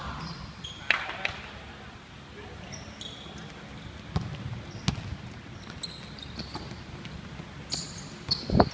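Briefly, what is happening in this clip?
Basketball game on a wooden gym floor: a ball bouncing and dribbling, sneakers squeaking in short high chirps, and players calling out now and then, all echoing in a large hall.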